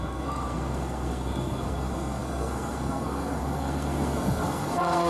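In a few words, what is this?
vehicle horn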